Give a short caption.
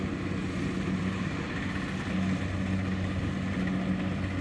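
Kubota DC-70 Plus rice combine harvester running under load as it cuts and threshes rice: a steady diesel engine and machinery drone.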